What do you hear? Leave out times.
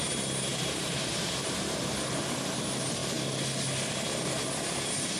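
Bell UH-1 Huey helicopter running on the ground before lift-off: a steady turbine whine with rotor noise under it.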